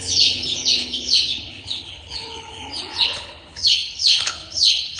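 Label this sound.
bird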